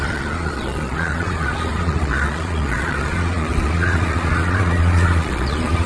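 Crows cawing again and again, a string of short harsh calls, over a low steady rumble.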